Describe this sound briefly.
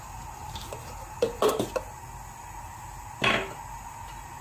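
Food processor crushing biscuits into crumbs.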